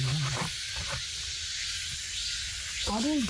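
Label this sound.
voice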